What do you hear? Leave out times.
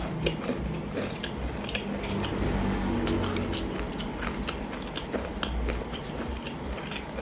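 Eating sounds from spicy instant noodles and crispy fried chicken: steady chewing, broken by sharp crunchy bites several times.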